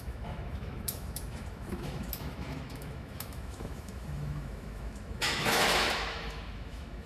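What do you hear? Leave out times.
Hand-tool work in a car engine bay.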